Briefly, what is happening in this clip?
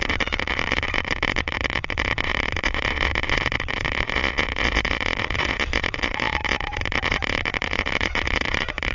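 A dirt-track race car running steadily at speed, heard from a camera mounted on the car itself: constant engine and road noise with crackling rattles and buffeting on the microphone.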